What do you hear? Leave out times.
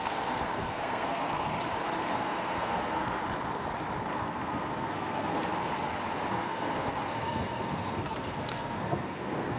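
Steady wind rushing over the microphone of a rider on a Kaabo Wolf King GT dual-motor electric scooter at speed, with the scooter's running noise underneath.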